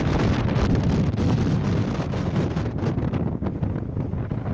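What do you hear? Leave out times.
Wind buffeting the microphone on an open speedboat under way at speed, over the steady rush of the boat's engine and water.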